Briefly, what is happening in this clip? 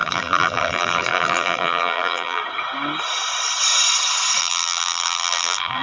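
Underwater sound picked up through a diver's camera housing: a steady hiss of water noise.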